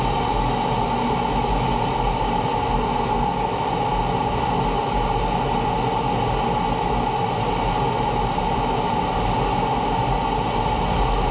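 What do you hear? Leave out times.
T-45 Goshawk jet trainer in flight: its Rolls-Royce Adour turbofan and the rush of air over the airframe make a loud, steady noise with a constant mid-pitched hum.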